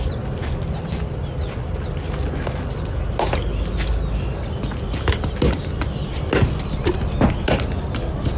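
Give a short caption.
Pig carcass being chopped up with a heavy blade.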